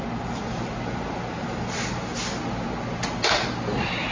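Bolt cutters biting on a Harley Milwaukee-Eight pushrod: one sharp metallic snap about three and a half seconds in, over a steady low hum.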